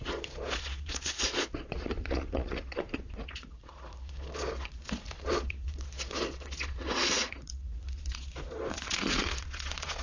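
Close-miked eating sounds: bites into cream-filled bread and pastries, chewing, and crisp crunches of bread crust. The loudest crunches come near the end, as a baguette is bitten.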